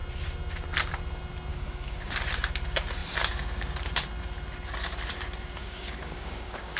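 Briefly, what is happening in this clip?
Pastry brush dabbing and stroking melted butter onto a single thin sheet of phyllo dough in a parchment-lined pan, giving soft irregular taps and scrapes of the paper-thin dough, over a low steady room hum.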